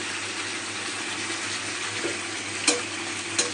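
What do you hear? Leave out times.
Chicken curry frying in a wide pan on a gas stove, a steady sizzling hiss as it is stirred with a ladle.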